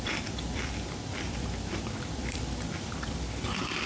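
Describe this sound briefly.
Crunchy rolled tortilla chips, Takis-style, being bitten and chewed: a run of sharp crunches.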